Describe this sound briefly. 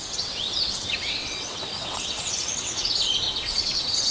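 Many small songbirds singing and calling, short chirps and trills overlapping throughout.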